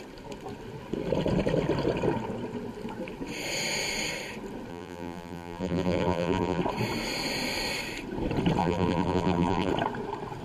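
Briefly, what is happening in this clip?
Scuba diver breathing through a regulator underwater: a short hissing inhale.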